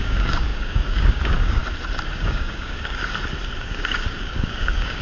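Water rushing past the hulls of a Marstrom 32 racing catamaran under sail, a steady hiss, with wind rumbling on the microphone.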